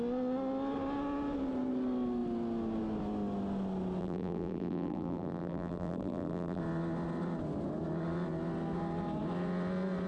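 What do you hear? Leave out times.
Micro sprint car's 600cc motorcycle engine racing around a short oval.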